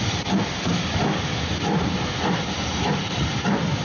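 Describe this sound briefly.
BR Standard Class 5 steam locomotive 73096 starting a train.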